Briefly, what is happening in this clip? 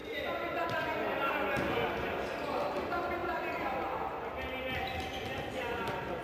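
A futsal ball being kicked and bouncing on a hard indoor court, with a few short thuds that echo in a large sports hall. Continuous talking, most likely commentary, runs over most of it.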